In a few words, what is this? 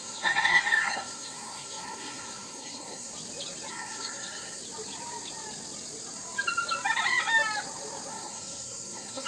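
rooster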